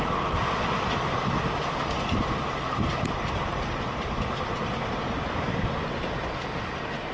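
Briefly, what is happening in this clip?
Express train coaches rushing past at speed, their wheels clattering over the rails.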